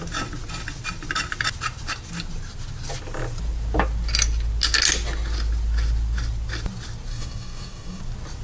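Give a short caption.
Scattered metallic clinks, taps and scrapes of bolts, tools and an aluminium flat bar being fitted to a harmonic balancer pulley.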